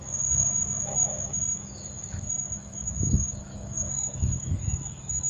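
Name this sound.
insect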